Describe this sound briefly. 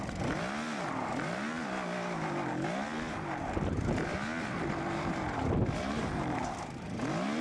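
Small engines of a go-kart and a garden tractor running hard under load in a tug of war.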